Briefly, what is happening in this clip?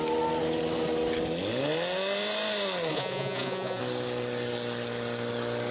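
Portable fire-sport pump engine revving up to full speed and running steadily and loudly while pumping water.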